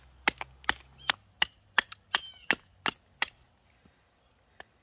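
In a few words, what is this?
hatchet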